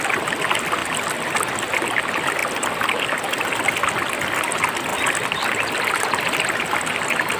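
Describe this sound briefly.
Mountain stream running steadily, a dense bubbling and trickling rush of water.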